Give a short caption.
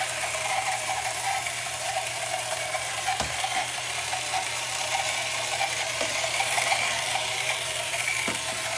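Toy outboard motor of a 1968 Ideal Motorific Boaterific Avenger boat running steadily in a bathtub, its small electric motor and gears turning the propeller. A few faint knocks come through as the hull bumps the tub wall.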